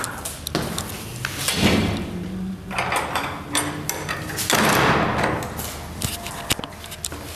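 Irregular knocks, clicks and thuds, with two swells of rushing noise, the second lasting about three seconds from a little past two and a half seconds in.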